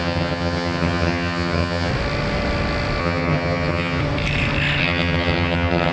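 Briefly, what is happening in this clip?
Loud rushing wind on an onboard camera's microphone, mixed with the steady hum of the FPV chase drone's electric motors, whose tones shift in pitch now and then.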